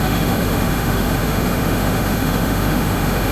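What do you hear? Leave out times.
Schramm 450WS drilling rig's diesel engine running steadily while the rig's top head slowly turns a newly installed floating sub.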